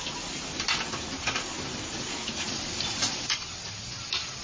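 A slab of pork belly deep-frying in hot oil in a steel wok: a faint steady sizzle with sharp crackling pops at irregular moments, about five in all.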